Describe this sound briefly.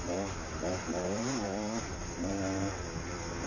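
Enduro motorcycle engine being ridden hard around a dirt track. It revs up and drops back again and again as the throttle opens and closes through the turns and bumps.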